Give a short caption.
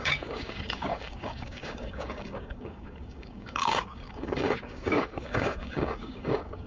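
Close-up eating sounds: a person chewing and biting a mouthful of noodles, in irregular short bursts with a few sharper clicks.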